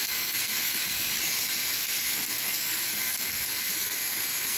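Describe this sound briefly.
Heavy hurricane rain pouring steadily: a dense, even hiss with scattered sharp ticks of drops striking close by.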